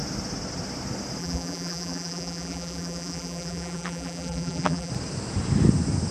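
A steady high-pitched insect chorus, with a low rumble swelling about five and a half seconds in and a single sharp click shortly before it.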